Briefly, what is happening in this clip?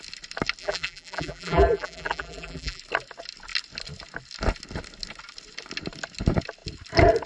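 Underwater sound picked up by a submerged camera.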